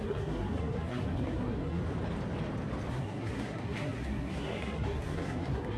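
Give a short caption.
Freight train cars rolling past close by.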